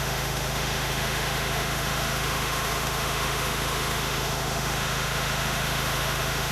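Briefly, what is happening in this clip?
Texas Alligator 9DPE power weeder's engine running steadily at a constant speed while its rotary tines work through flooded paddy mud.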